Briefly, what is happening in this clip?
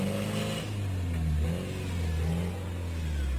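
Toyota Land Cruiser's turbo engine revving up and down under load as it climbs through a ditch, its pitch rising and falling again and again.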